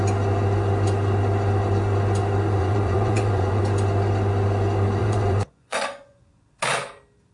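Electric oven running with a steady hum and light ticks about once a second, cutting off suddenly a little before five and a half seconds in. Two sharp clacks follow, the second the louder.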